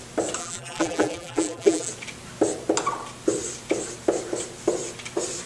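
Dry-erase marker writing on a whiteboard: a run of short, sharp strokes and taps, about two a second, as figures are written out.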